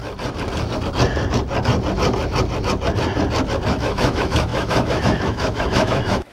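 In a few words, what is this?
hand saw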